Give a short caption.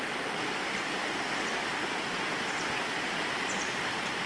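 Steady rush of running water.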